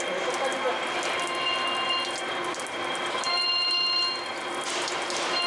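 Many thin streams of water pouring and dripping from the open flanged end of a large steel pipe and splashing below, a steady rushing patter. Over it a high machine whine comes and goes about every two seconds, each time for about a second.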